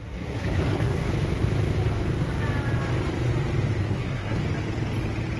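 Outdoor city ambience: a steady low rumble of road traffic.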